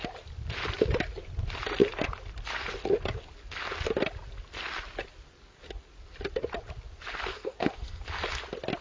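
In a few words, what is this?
water splashing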